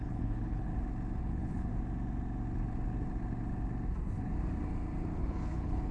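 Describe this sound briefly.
Aprilia Tuareg 660's parallel-twin engine running under way at a steady, nearly even pitch.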